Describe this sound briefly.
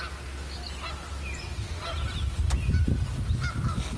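A flock of birds calling: many short, repeated calls throughout.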